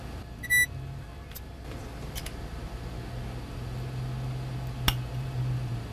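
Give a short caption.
Multimeter in diode mode beeping.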